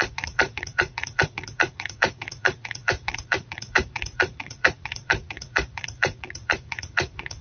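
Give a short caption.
Hand-built model hit-and-miss solenoid engine ticking steadily.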